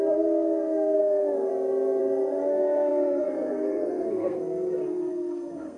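A group of wolves howling in chorus: several long howls overlap at different pitches, some sliding up and down, with a few shorter calls mixed in, fading near the end.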